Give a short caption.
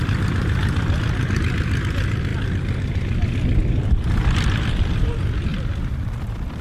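Boeing Stearman biplane's radial engine and propeller running steadily as the aircraft taxis, with a fast, even pulsing.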